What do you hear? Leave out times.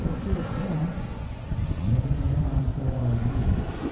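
Engine of an Elite Aerosports Havoc radio-controlled aerobatic model plane in flight, its pitch wavering up and down as the throttle and the plane's distance change.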